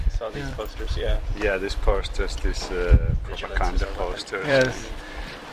baltijaam market - Ossi's observations in market
conversation with Ossi Kajas about history and trajectory of Baltijaam market